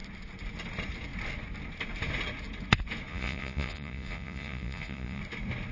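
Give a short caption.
Schweizer 1-34 sailplane on its take-off ground run over a grass strip: a steady rumble and rush of air in the cockpit.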